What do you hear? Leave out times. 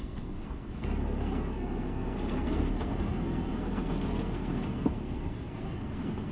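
Steady rush of a mountain stream.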